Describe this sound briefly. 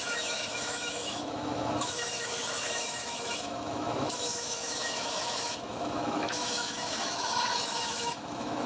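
Homemade bench circular saw ripping old teak planks lengthwise.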